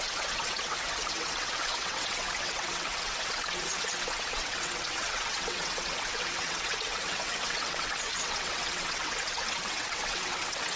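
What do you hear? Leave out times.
Steady water ambience: an even wash of water noise with faint scattered drip-like ticks throughout.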